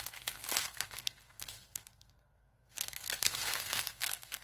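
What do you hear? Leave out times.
Small clear plastic bags of diamond-painting resin drills crinkling as they are handled, in two bouts.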